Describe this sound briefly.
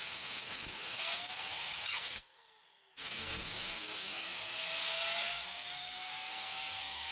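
Full ceramic ball bearing spun to high speed in five loud hissing bursts that start and stop suddenly.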